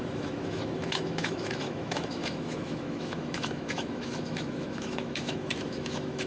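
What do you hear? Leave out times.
A deck of oracle cards being shuffled by hand: scattered soft clicks and flicks of the cards, over a faint steady hum.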